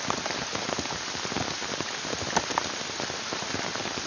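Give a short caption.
Rain falling steadily on leaves and wet ground.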